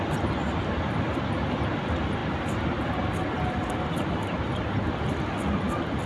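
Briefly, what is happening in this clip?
Wind blowing across the phone's microphone: a steady rushing noise with an uneven low rumble.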